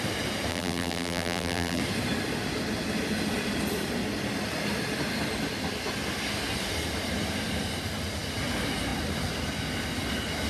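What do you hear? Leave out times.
Container wagons of a long freight train rolling past with a steady rumble.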